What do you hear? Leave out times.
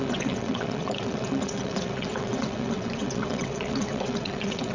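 Vodka trickling in a thin stream from a bottle into a glass jar packed with crushed sweet gum seed pods, a faint steady pour with small scattered ticks and crackles as the liquid runs down among the pods.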